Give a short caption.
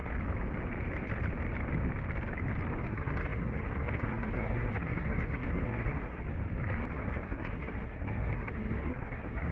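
Wind rushing over the camera's microphone while a Rocky Mountain Thunderbolt mountain bike rolls fast down a dirt trail, its tyres running on the dirt.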